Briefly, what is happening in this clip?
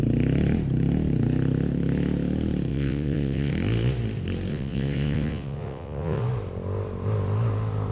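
Enduro dirt bike engines revving up and easing off while riding over rough off-road ground.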